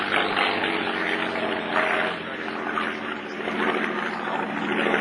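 Messerschmitt Bf 109 G-10 fighter's V12 piston engine and propeller droning steadily as it flies a display pass overhead. The loudness dips a little midway and swells again near the end.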